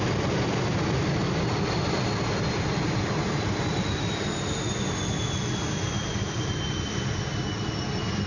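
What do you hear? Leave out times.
Rolls-Royce Derwent 8 centrifugal-flow turbojet running, a loud roar with a high compressor whine.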